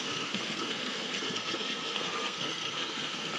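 Stream water running over rocks: a steady, even rush.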